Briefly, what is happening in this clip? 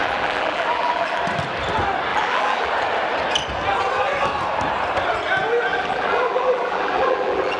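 Sports hall crowd noise with voices and cheering, broken by several sharp smacks of a volleyball being hit.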